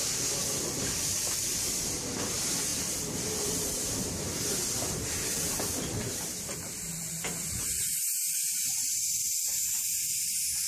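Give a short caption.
Steady steam hiss from the 1877 Avonside L-class narrow-gauge steam locomotive as steam vents from its cylinders and chimney.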